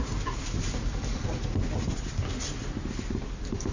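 Boston terrier puppies playing with plush toys on carpet: irregular scuffling and soft knocks, the loudest about two seconds in, with a couple of faint little puppy noises near the start.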